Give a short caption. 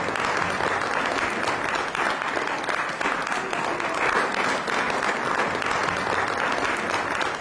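Concert audience applauding. The applause breaks out suddenly and holds steady and dense.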